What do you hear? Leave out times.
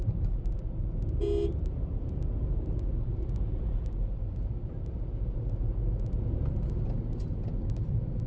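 Car travelling on the road, heard from inside the cabin: a steady low rumble of engine and tyres.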